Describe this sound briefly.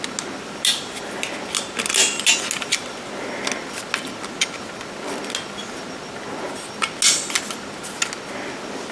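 Scattered light metallic clicks and ticks of a Briggs & Stratton piston ring expander's jaws and a piston ring being handled and seated in them, with a few sharper clicks among them.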